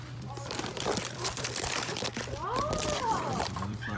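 A run of sharp crackles and clicks, loudest a little before halfway, and a child's distant drawn-out call that rises and falls near the end.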